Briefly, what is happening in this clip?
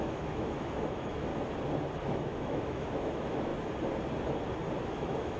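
Running noise of a JR Central Tokaido Line Home Liner train heard from inside the carriage: a steady, loud rumble of the train at speed.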